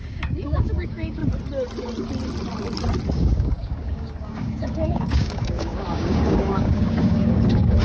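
Low rumbling and knocking as a small aluminium rowboat is rocked, growing louder toward the end, with faint laughter and voices over it.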